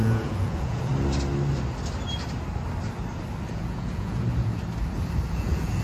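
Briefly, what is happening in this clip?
Road traffic passing.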